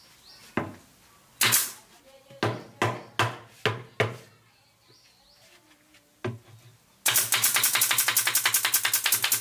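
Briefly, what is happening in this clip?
Pneumatic nail gun driving nails into the MDF top panel of a subwoofer box. It fires about eight single, sharp shots spaced unevenly.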